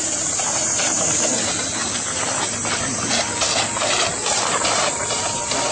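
Steady hiss of an outdoor handheld recording, with a few soft clicks in the second half.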